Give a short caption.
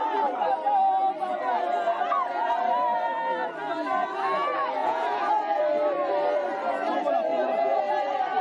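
A dense crowd of mourners, many voices at once, crying and wailing aloud while others talk over them, steady and loud throughout.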